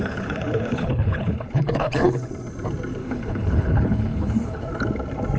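Underwater, a steady engine drone of the kind a boat engine or compressor makes, with the rush and bubbling of a diver's exhaled air; a brief rising rush about two seconds in.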